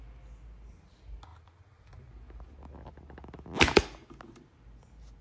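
Handling noise from the recording camera being grabbed and moved: scattered light clicks, then two sharp knocks a split second apart about four seconds in.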